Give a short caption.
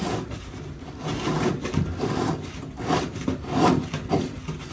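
Old corroded metal bathtub drain flange being worked and turned out of the drain by hand, a series of short irregular scraping, rubbing strokes.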